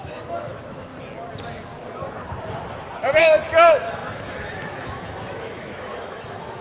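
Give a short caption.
Dodgeball game in a large gymnasium: balls bouncing and smacking on the hardwood floor amid players' echoing shouts.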